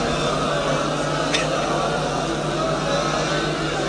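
Steady hum of a public-address system with faint, indistinct voices from a gathering, and a single click about one and a half seconds in.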